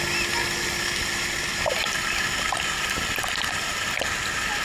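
Shallow pool water lapping and splashing as a child's hand and arm paddle right beside a camera at the waterline: a faint steady wash with short, sharp little splashes about two seconds in and again several times between three and a half and four seconds.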